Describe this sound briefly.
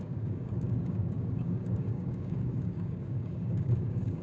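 Steady low rumble of a car driving, heard from inside the cabin.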